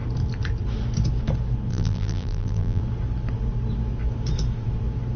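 Computer keyboard keystrokes: a few faint, scattered taps, with a short cluster of clicks near the end.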